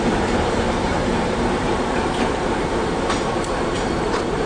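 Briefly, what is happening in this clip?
A long rake of freight box wagons rolling past on the rails: a steady rumble of wheels with a few sharp clicks over the rail joints.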